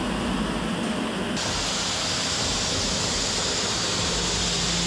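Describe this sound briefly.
Pressure washer spraying water onto a car's engine bay: a steady, loud hiss of spray.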